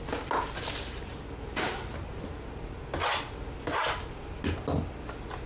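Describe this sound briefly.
Small cardboard trading-card boxes being handled: a scattered series of light taps and knocks, with a few brief scrapes, as boxes are slid out of a larger box and set down on a tabletop mat.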